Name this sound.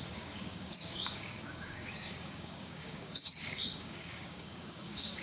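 bird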